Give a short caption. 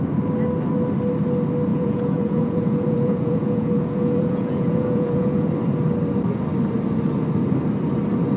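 Airbus A320 cabin noise heard from a window seat over the wing during the landing approach.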